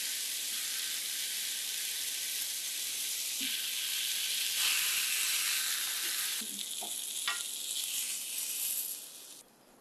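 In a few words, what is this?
grill pan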